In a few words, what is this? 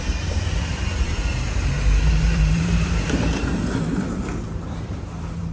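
vehicle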